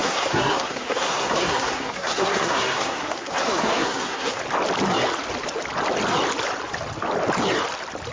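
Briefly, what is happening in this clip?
Water splashing and sloshing close to the microphone: a continuous rushing with many small splashes throughout.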